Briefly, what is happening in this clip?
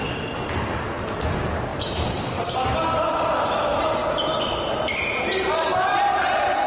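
Basketball being dribbled on a wooden court, with repeated sharp bounces echoing in a large hall, mixed with players' shouts.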